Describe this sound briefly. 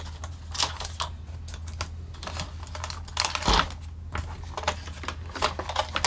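Blue tape being picked and peeled off a foam model-plane wing while the wing is handled on a bench: irregular light clicks, taps and short scratchy peels.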